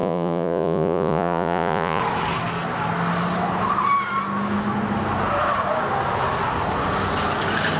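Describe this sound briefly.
Cars on a road course lapping through a corner one after another, their engines rising and falling in pitch as they slow for the bend and accelerate out.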